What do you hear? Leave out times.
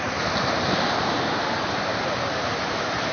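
Low surf washing steadily onto a flat sandy beach, with wind rumbling on the microphone.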